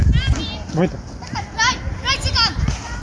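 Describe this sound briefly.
Outdoor football ambience: scattered distant shouts and calls from players and spectators, with a few sharp thuds of the ball being kicked, over a low rumble of wind on the microphone.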